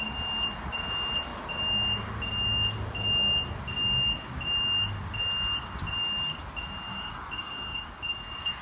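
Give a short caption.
Skyjack 3219 electric scissor lift lowering its platform, its descent alarm beeping steadily over a low rumble.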